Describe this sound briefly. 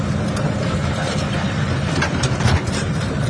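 Heavy construction-machine diesel engine running steadily at a low, even hum.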